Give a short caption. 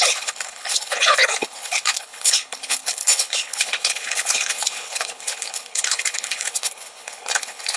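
Clicks, rattles and a few short squeaks of a sheet-metal refrigerator cover panel being handled and worked back into place.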